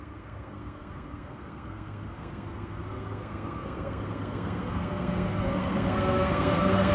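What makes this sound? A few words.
freight train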